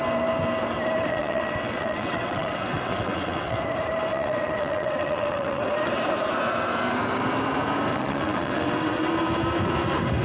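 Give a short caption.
Sur-Ron electric dirt bike's motor and drivetrain whining while riding, the pitch climbing and falling several times as the bike speeds up and slows. Wind rushes over the microphone throughout, with a few heavier low gusts.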